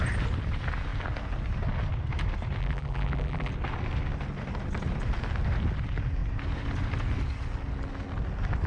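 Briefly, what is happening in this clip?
Heavy wind rumble on a helmet-mounted camera's microphone during a fast mountain-bike descent, with scattered clicks and rattles of the tyres and bike over the rough dirt trail.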